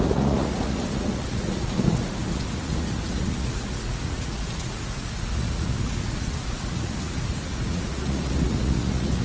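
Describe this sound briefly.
Steady rain with rolling thunder.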